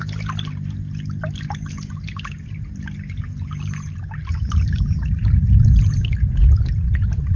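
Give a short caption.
Muddy water running and trickling along a shallow stream channel, with scattered small splashes.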